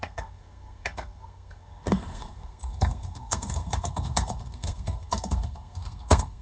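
Typing on a computer keyboard. A few scattered keystrokes are followed by a quick run of typing from about two and a half seconds in, with one louder key strike near the end.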